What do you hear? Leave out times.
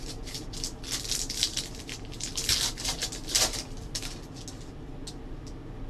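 Foil trading-card pack wrapper being torn open and crinkled.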